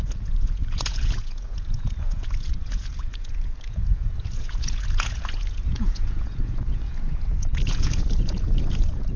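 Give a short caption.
Hands splashing and sloshing in shallow muddy water as fish are grabbed, a few separate splashes spread through, over a steady low rumble of wind on the microphone.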